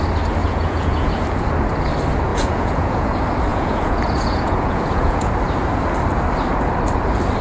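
Outdoor ambience with a steady low rumble, and a small bird briefly chirping twice, high-pitched, once near the start and again about halfway through.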